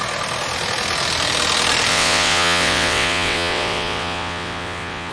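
A motor vehicle passing close by: its engine and road noise swell to a peak about halfway through, then fade, with a low engine rumble coming in just after the peak.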